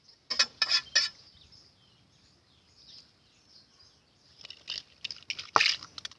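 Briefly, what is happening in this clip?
Dried red chillies crackling and spitting as they fry in a little hot oil in a non-stick pan.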